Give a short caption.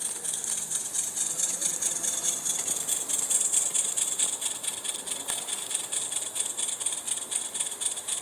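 Live-steam model locomotive (Accucraft Ruby) under steam, its exhaust chuffing in a rapid, even beat over a constant hiss of steam.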